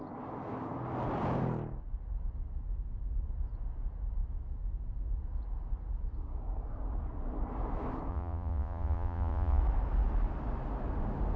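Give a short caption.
Audi S7 Sportback's twin-turbo 4.0-litre V8 running hard in several passes, the engine note climbing in pitch as it accelerates, swelling loud as it comes close and falling away.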